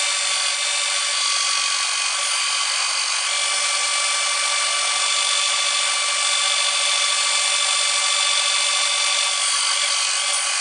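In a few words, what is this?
belt grinder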